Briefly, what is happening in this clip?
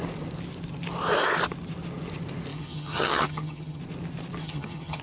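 Close-up eating sounds: cooked chicken meat pulled apart with vinyl-gloved hands and chewed.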